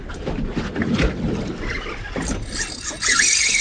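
Sea water slapping against a small boat's hull, with wind on the microphone and a few knocks. About two and a half seconds in, a high-pitched buzz starts and carries on.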